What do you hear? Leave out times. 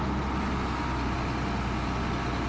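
Komatsu D58E crawler bulldozer's diesel engine running steadily.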